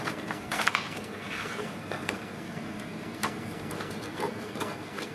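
Knife trimming thin clear plastic film around the edge of a clear plastic keypad frame: irregular scraping and crinkling with many small clicks and taps as the film is cut and the frame is handled, over a steady low hum.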